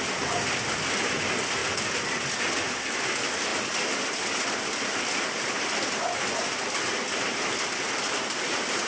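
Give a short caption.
Steady rain falling on leaves and surfaces, an even hiss of drops throughout.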